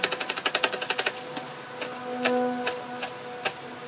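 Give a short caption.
Wool being stabbed repeatedly with a wooden-handled felting needle.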